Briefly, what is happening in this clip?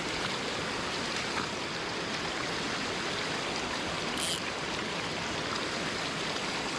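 Small mountain headwater stream running fast over rocks, a steady close rush of water.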